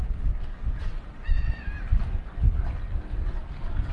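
A walker's footsteps on snow-covered pavement, low thuds at about two steps a second. About one and a half seconds in, a short high call sounds and dips slightly in pitch at its end.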